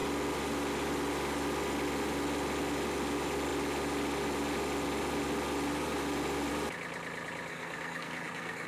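Kubota B2301 compact tractor's three-cylinder diesel running steadily at high revs while the front-loader hydraulics lift a heavily loaded pallet. About three-quarters of the way through, the engine note drops abruptly to a lower, quieter level as the lift ends.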